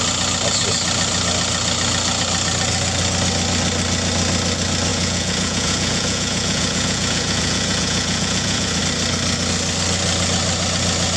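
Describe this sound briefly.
Ford Transit Connect's turbo-diesel engine idling steadily at normal operating temperature, heard close up with the bonnet open.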